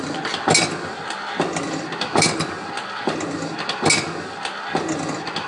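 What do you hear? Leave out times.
Pistons of a steampunk jockeybox cycling.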